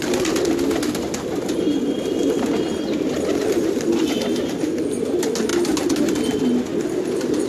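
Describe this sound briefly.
A flock of domestic gola and racer pigeons cooing together, many overlapping low coos forming a continuous murmur.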